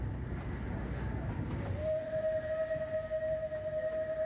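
Train running past with a low rumble, then, about two seconds in, the steam whistle of the SL-25 Shay steam locomotive sounds one long, steady blast that lasts to the end.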